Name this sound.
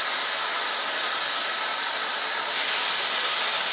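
hiss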